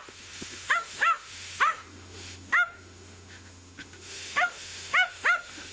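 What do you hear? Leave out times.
Small terriers barking in quick high yaps as they lunge at the spray from a garden hose, over the hiss of the spraying water.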